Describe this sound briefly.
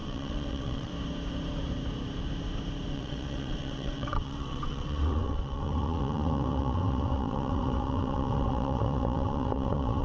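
Jet boat engine running hard, with the rush of water and wind over the open boat.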